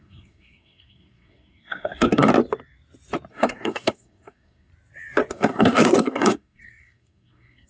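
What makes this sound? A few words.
knocking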